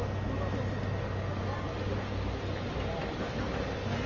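Indistinct, distant voices of people talking, over a steady low hum.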